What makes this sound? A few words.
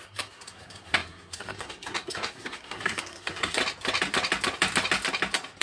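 ratchet wrench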